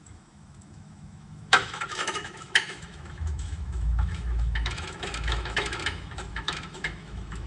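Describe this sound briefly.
A metal truck grille being handled and fitted into place.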